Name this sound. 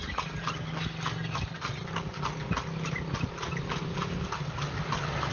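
horse hooves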